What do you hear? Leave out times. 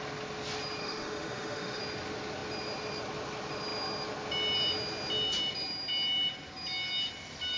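Forklift engines running, with a forklift's warning beeper sounding in short, evenly spaced beeps.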